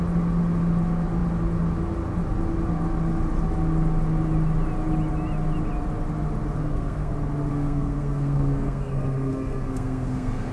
tondatei.de: pfänderbahn, ankommende gondel
Österreich, European Union